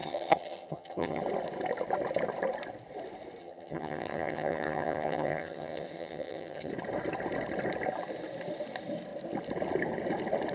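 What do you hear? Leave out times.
Underwater recording of a scuba diver's breathing.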